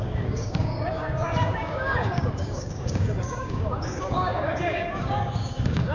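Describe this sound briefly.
A basketball being dribbled and bounced on a hardwood gym floor during play, with players' and coaches' voices calling out in a large indoor hall.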